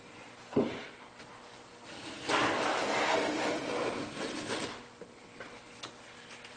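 Hand plane cutting a shaving along the edge of a board: one long planing stroke of about two and a half seconds near the middle, after a sharp knock about half a second in. It is taking a few thousandths off the center of the breadboard end to make a spring joint.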